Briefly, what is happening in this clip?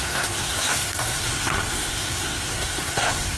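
Shallots, green chillies and curry leaves sizzling steadily in hot coconut oil in a nonstick pan while a spatula stirs them, knocking and scraping against the pan now and then.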